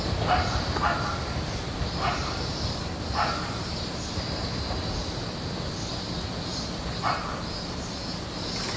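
Outdoor summer ambience: a steady high drone of cicadas, with a dog barking about five times in the distance.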